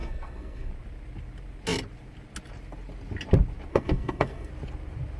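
Car engine idling with a low, steady hum, heard from inside the stopped car, with a handful of irregular small clicks and knocks from the cabin.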